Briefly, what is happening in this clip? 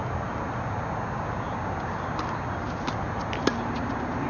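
Tennis ball impacts: a few sharp knocks.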